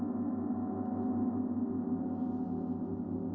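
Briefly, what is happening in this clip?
Giant suspended gong played continuously.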